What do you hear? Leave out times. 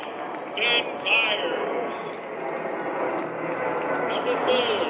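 An aircraft passing overhead.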